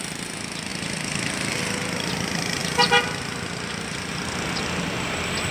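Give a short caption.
Road traffic running steadily.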